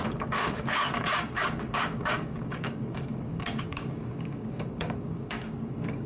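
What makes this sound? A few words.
ratchet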